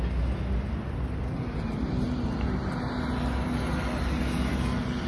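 Steady road-traffic rumble and noise, with a low steady hum coming in about one and a half seconds in.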